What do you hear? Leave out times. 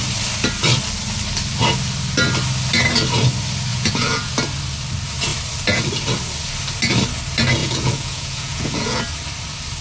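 Chopped potatoes and ivy gourd frying in hot oil in a kadhai, sizzling steadily.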